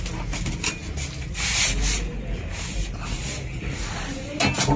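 Rustling of stiff ruffled net fabric on a girls' party dress being handled, with a quick cluster of sharp knocks near the end.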